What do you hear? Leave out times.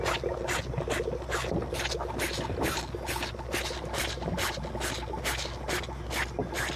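Cattle feeding close by.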